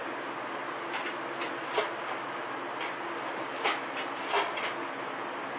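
Steel cans clinking and knocking against one another as they are fitted together: a scattering of sharp metallic taps, the loudest about four and a half seconds in, over a steady faint hum.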